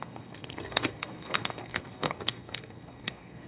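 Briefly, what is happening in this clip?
Scattered clicks, knocks and clinks of kitchenware as blueberries are poured from a bag into a plastic measuring cup and stirred into muffin batter in a glass mixing bowl, with a few short ringing glass clinks.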